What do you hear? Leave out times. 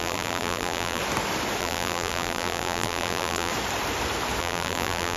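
Steady rain falling with a river running beneath it: an even hiss with faint scattered ticks of drops.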